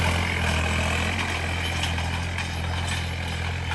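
John Deere tractor's diesel engine running steadily under load as it pulls a tillage implement through dry soil, a constant low hum.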